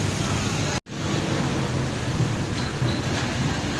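Steady road traffic, with motorcycle and car engines passing close by. The sound cuts out briefly about a second in.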